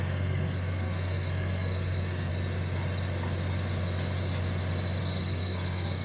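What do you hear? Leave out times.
Crawler blasthole drill rig running steadily.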